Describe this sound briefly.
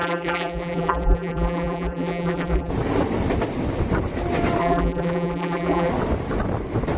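Passenger train running at speed, heard from inside a general coach: a steady rumble with rail clatter.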